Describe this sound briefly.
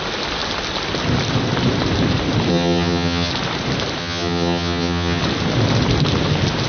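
Steady downpour of rain mixed with hail, the haze of falling water speckled with fine ticks of stones striking.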